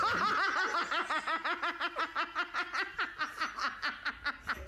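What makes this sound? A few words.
laughter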